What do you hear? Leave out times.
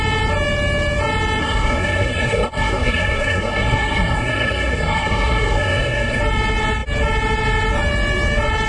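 German fire engine two-tone siren (Martinshorn), two pitches alternating steadily.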